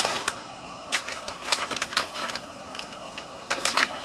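Plastic bag of shredded cheese crinkling and rustling in the hands, in irregular crackles.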